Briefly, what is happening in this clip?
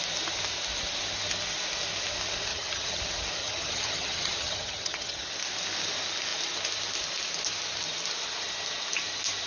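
Breaded chicken-and-bread patties shallow-frying in hot oil in a pan, sizzling steadily.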